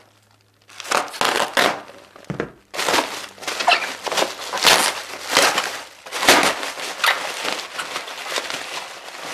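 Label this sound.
bubble wrap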